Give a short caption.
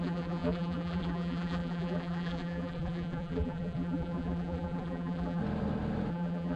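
Kioti DK40se tractor's diesel engine running steadily with its rear-mounted MK Martin Meteor PTO snowblower engaged, throwing snow.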